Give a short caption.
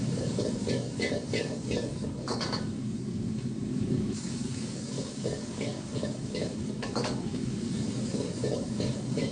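A metal ladle stirring and scraping in a wok as minced beef and scallions sizzle and fry, with many short clinks of ladle on wok.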